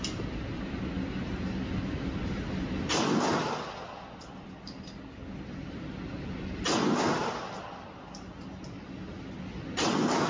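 Three loud single shots from an AR-15 rifle, fired a few seconds apart, each ringing out in the echo of an indoor range.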